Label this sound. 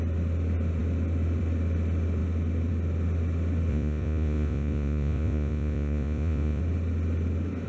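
skid-steer engine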